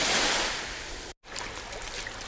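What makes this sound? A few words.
ocean waves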